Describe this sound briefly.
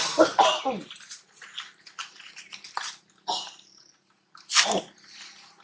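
Young long-tailed macaques calling.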